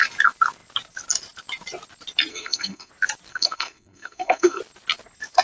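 Irregular sharp taps and crunching clicks, several a second, of an animal eating seed on a bird feeder right by the microphone.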